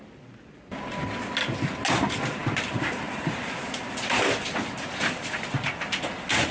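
Clear plastic stretch film wrapped around stacked boards being slit with a knife and handled, crinkling and crackling, with three loud sharp crackles.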